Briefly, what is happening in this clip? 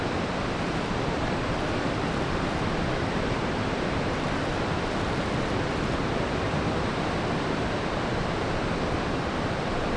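Ocean surf breaking and washing in, a steady rush of noise with small swells in loudness.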